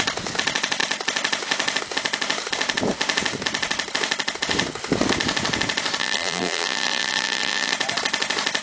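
HPA-powered airsoft light machine gun (Classic Army Stoner with a PolarStar Jack engine) firing in repeated full-auto bursts of rapid sharp shots, roughly fourteen a second, with a longer unbroken burst over the last two seconds.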